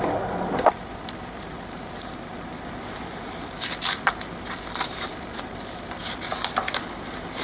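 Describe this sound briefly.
Old, brittle wrapping being torn and peeled off an electrical cord by hand.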